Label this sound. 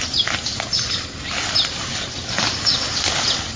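foliage rustling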